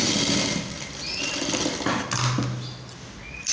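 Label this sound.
sewing machine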